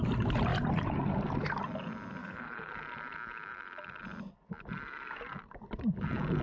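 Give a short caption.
Underwater sound at a diver's camera.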